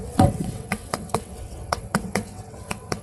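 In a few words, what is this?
tapping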